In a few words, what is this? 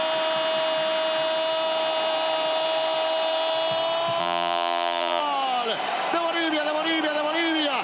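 commentator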